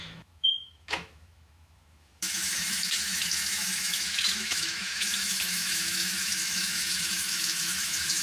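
Bathroom sink tap running, water pouring into the basin for about six seconds, then cutting off suddenly near the end. A couple of small clicks come about half a second in, before the water starts.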